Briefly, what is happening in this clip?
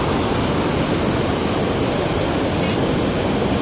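Released river water rushing and churning into whitewater, a loud, steady, unbroken rush.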